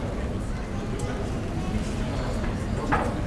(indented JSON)
{
  "title": "Maribor, Slovenska ulica, cafe - street ambience",
  "date": "2012-05-31 16:40:00",
  "description": "in a street cafe, after many km on a bike, enjoying the murmur and relaxed atmosphere in Slovenska street.\n(SD 702 DPA4060)",
  "latitude": "46.56",
  "longitude": "15.65",
  "altitude": "274",
  "timezone": "Europe/Ljubljana"
}